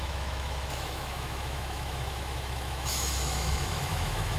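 Diesel engines of a 2000 series express railcar idling at a standstill with a steady low rumble; a hiss joins about three seconds in.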